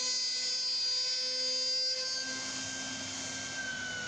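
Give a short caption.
CNC router spindle whining at a steady high pitch while its bit cuts through a chipboard sheet, with the rasp of the cut laid over the whine.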